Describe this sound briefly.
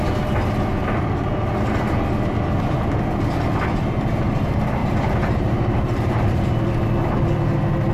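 Cabin sound of a 2005 Isuzu Erga PJ-LV234L1 city bus with a manual gearbox under way.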